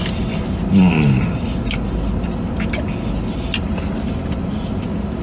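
A person biting into and chewing a fried chicken sandwich, with a few sharp clicks and a short falling hum from the voice about half a second in, over a steady low background hum.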